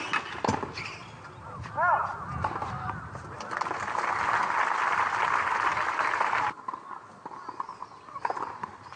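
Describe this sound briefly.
Tennis rallies on a hard court: sharp pops of racket strings striking the ball and the ball bouncing, with murmuring crowd voices.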